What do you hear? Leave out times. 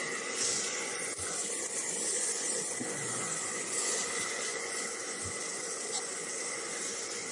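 Steaks, mushrooms and onion slices sizzling steadily on a hot cast-iron pan.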